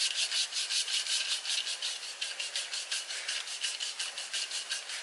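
Homemade wooden wrist roller being twisted hand over hand, a faint, quick, even rubbing of about five strokes a second as the stick turns in the hands and winds up the string.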